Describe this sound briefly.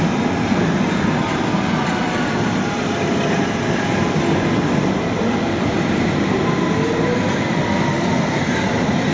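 London Underground trains running through the station: a loud, steady rumble of wheels on rail.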